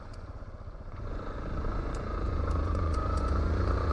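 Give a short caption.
Yamaha Lander 250 single-cylinder four-stroke motorcycle engine running under way, revving up and down through the gears.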